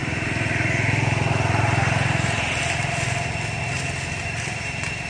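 A distant motor vehicle passing: a low engine hum swells about half a second in and fades away over the next few seconds, above a thin steady high tone.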